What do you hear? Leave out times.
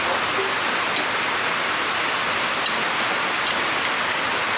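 Steady heavy rain hissing on a roof.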